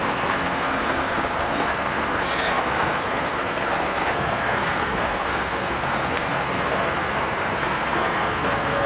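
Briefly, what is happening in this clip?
Steady poolside ambience: a constant rush of running and splashing water with faint, distant voices of bathers.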